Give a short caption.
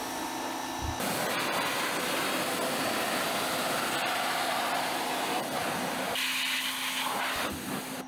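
Pressure washer running with a steady hum.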